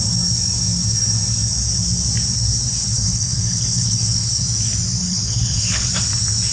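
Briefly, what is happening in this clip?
An insect chorus.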